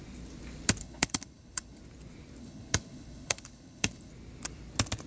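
Keystrokes on a computer keyboard: about a dozen separate, irregularly spaced clicks as code is typed slowly, a few in quick runs, over a low steady background hum.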